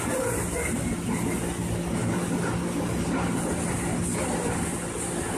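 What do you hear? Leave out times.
Interior of an electric commuter train running along the line: steady rumble of the wheels on the rails under a constant low hum.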